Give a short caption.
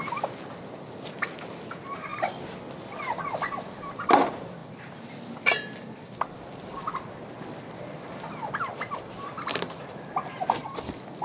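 Farmyard poultry calling, with turkeys gobbling among them.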